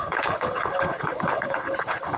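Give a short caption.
Spoon stirring thick batter in a glass bowl: faint, irregular clicks and scrapes of the spoon against the glass, with a few sharper knocks.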